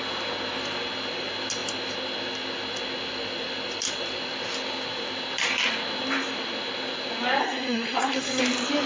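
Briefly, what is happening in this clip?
Sparse light clicks and taps from the phone's motherboard and small parts being handled, over a steady faint hum.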